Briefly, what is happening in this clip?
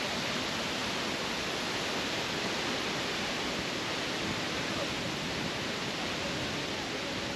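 Waterfall rushing: a loud, steady, unbroken wash of falling water.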